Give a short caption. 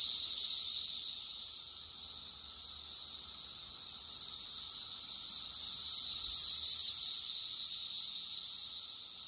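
Brood X periodical cicadas in a dense chorus.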